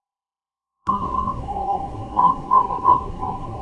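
After a second of silence, a string of short, pure whistled notes over low room noise: first a quick warbling note, then five or six single notes stepping up and down in pitch.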